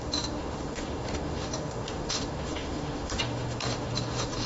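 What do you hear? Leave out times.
Crisp-cooked bacon strips being broken and crumbled by hand into a dish: a scattered run of small sharp crackles and snaps.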